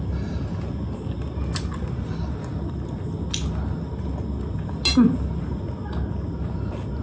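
Forks clicking and scraping on plates: a few light clicks, then a louder scrape with a falling squeak about five seconds in.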